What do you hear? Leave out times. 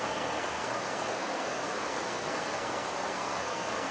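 Class 144 Pacer diesel multiple unit standing at the platform with its engines idling, a steady rumble and hiss.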